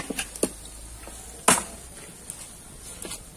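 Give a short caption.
Small wood fire of sticks and straw crackling as it struggles to catch.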